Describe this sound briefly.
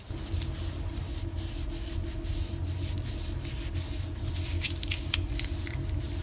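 Light clicks and rubbing as a knife handle is turned in the hand.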